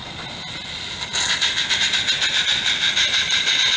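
Accucraft Ruby live-steam garden-scale locomotive approaching. A soft hiss at first, then from about one and a half seconds in, rapid steam exhaust chuffs, about five a second, growing louder.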